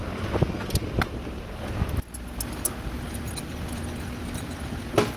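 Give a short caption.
Irregular metallic clinks and clicks of a socket and ratchet wrench against the serpentine belt tensioner and idler pulley bolts, over a steady low background rumble.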